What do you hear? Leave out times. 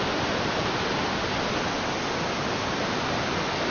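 Wide waterfall cascading over stepped rock ledges into a pool: a steady, even rush of falling water.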